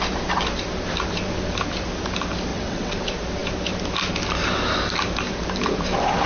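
Small irregular clicks and crackles of hands working a hot glue gun and elastic strap against a 3D-printed armor piece. A faint steady hum runs underneath, and one sharper click comes about four seconds in.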